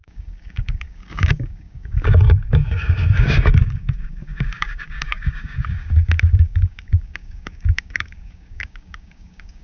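Raindrops tapping close to the microphone, with a low rumbling on the microphone that is loudest between about two and four seconds in.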